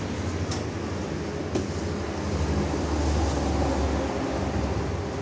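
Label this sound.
spoon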